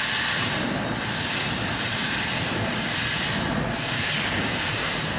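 Steady drone of running air-conditioning plant machinery: a constant low hum and hiss with a faint high-pitched whine.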